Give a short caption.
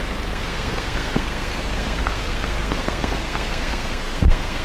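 Steady hiss of an old film soundtrack between lines of narration.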